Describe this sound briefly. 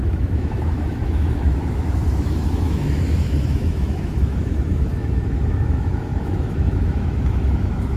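Road traffic on a wet street.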